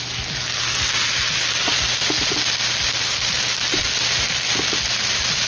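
Chicken fajitas with peppers and onions sizzling on a hot cast-iron skillet: a steady hiss that swells about a second in and then holds.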